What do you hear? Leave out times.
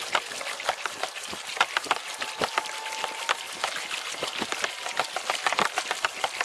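Dense, steady crackle of water splashing and trickling along a moving kayak's hull and off the paddle.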